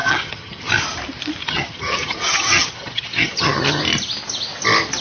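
Pig grunting in short, irregular calls as a bucket of feed is brought to its pen.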